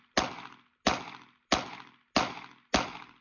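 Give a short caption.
Nine shots from a Glock pistol fed from a 50-round drum magazine, each with a short echo.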